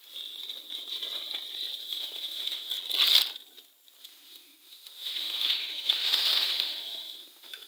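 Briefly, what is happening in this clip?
Dry leaf litter and palm fronds rustling and crunching as someone pushes on foot through dense undergrowth, in two long stretches.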